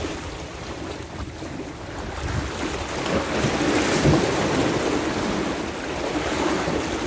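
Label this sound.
ocean waves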